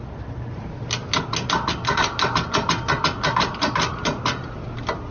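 Rapid metallic ratcheting clicks, about six a second, from working the hydraulic bottle-jack shop press while a jackshaft bearing is being pressed in. The clicking starts about a second in, stops for a moment, and starts again near the end.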